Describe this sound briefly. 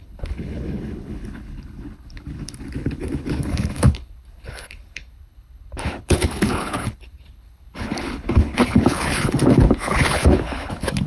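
Packing tape on a cardboard box being sliced with a safety box cutter and torn open, with sharp knocks as the cardboard flaps are handled.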